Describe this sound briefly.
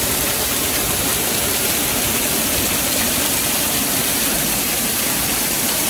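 Waterfall close by.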